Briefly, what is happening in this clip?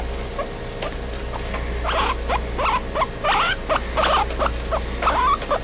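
A rat scrabbling about on a surface.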